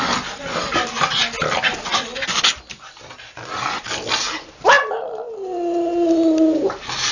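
Small dog barking and yipping in quick succession, then, about five seconds in, one long whine that jumps up and then sinks slowly over about two seconds.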